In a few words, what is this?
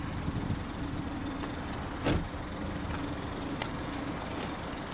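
vehicle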